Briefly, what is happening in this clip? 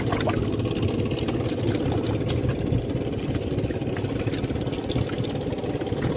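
A small engine running steadily, with dry leaves and twigs crackling and rustling as hands sort small fish out of the debris caught in a net.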